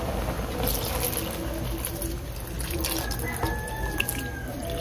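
Water poured from a cup into a wok of fish in broth, splashing and trickling into the liquid, starting about half a second in.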